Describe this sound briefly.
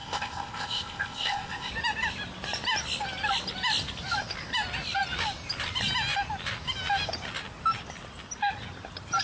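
Eurasian coots calling.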